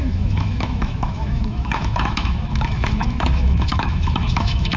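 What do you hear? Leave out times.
A one-wall paddleball rally: the rubber ball smacking off the paddles and the concrete wall in a run of sharp knocks.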